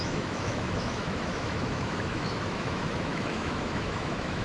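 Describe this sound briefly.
A swollen, fast-flowing river rushing over a shallow run: a steady, even sound of running water.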